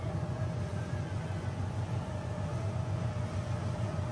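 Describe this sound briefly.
Motorboat engine running steadily at speed, a constant drone with a fainter steady whine above it, over the rush of water past the hull.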